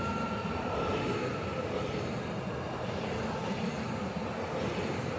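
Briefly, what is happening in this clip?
Zentralbahn Stadler Spatz electric multiple unit passing over a level crossing.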